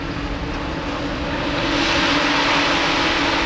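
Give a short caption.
Self-propelled forage harvester working in grass: heavy engine noise with a steady high whine from the chopper and blower, pitch wavering slightly under load.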